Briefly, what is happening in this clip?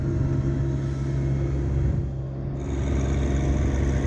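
John Deere 1025R subcompact tractor's three-cylinder diesel engine running steadily at a constant speed.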